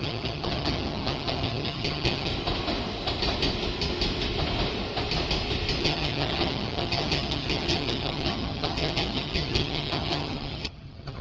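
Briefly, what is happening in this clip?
Odakyu Line electric commuter train running past, its wheels clattering rapidly over the rail joints above a steady rumble of the cars.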